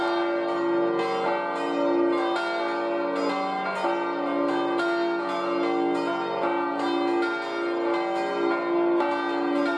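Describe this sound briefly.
Full peal of five swinging church bells tuned d', f', g', b-flat' and c'' (four cast by Rüetschi of Aarau in 1956, one by Jakob Rüetschi in 1834), ringing to call to the Sunday service. Their strokes overlap in a continuous, steady ringing.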